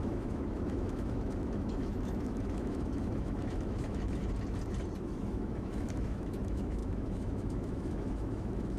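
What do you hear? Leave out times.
Steady engine and tyre rumble of a car towing a caravan, heard from inside the cabin while driving on a narrow country road.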